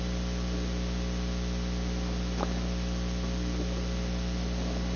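Steady electrical hum with a layer of hiss from the recording or sound system, no one speaking; one faint click about two seconds in.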